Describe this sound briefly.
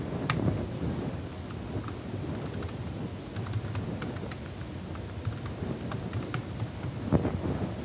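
Irregular, faint keystrokes typed on a computer keyboard.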